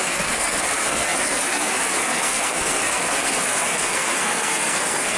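Fast, turbulent floodwater flowing through a flooded lane: a steady rush of water.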